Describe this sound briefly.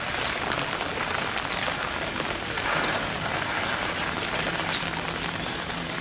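Steady hiss like rain falling on a surface.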